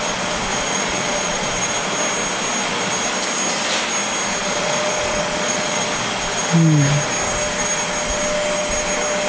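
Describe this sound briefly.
Vacuum cleaner running steadily with a faint whine.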